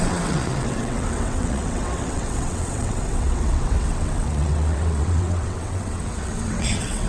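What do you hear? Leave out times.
City street traffic: car and bus engines running with a steady low hum as vehicles pass.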